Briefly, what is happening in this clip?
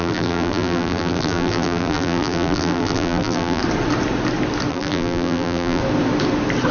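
A long-haired cat chewing and licking at a peeled banana: rapid, irregular small clicks and smacks of its mouth, over a steady hum.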